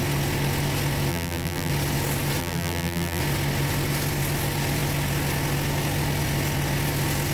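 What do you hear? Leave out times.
Pressure washer engine running steadily with a constant hum, under the hiss of a rotary surface cleaner's water jets on block paving.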